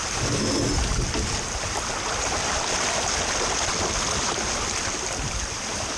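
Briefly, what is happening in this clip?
Water rushing and splashing along a small boat's hull as it moves, with wind buffeting the microphone.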